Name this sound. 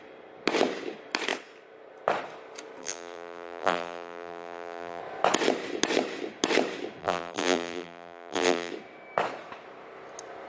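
rifle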